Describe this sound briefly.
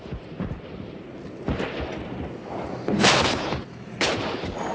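Battlefield weapons fire.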